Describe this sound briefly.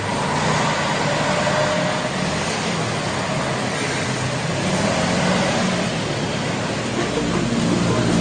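City street traffic noise, with a motor vehicle's engine running close by.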